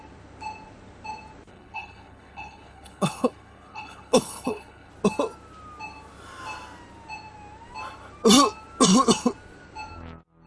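Hospital patient monitor beeping steadily, about three beeps every two seconds. Over it a person coughs in short fits, the loudest cluster coming near the end.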